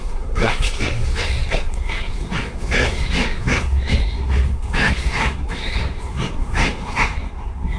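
American Staffordshire terrier breathing hard in short, irregular huffs, about two or three a second, as he plays with a toy in his mouth.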